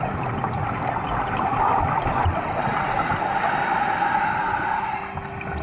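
Underwater ambience at a scuba diver's camera: a steady gurgling, rushing water noise, a little stronger in the middle, with a few soft low thumps.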